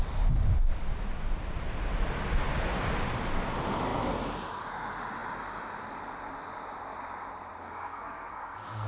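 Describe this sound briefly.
Jet airliner sounds over several cuts.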